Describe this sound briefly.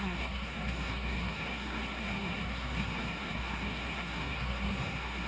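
Cessna 172 in flight heard from a camera mounted on its wing: the steady drone of the piston engine and propeller mixed with wind rushing past the camera, unchanging throughout.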